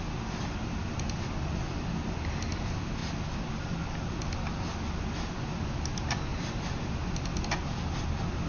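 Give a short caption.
Computer mouse clicking while lines are drawn in pattern-drafting software: short, sharp clicks at irregular intervals, often in quick pairs, over a steady low hum.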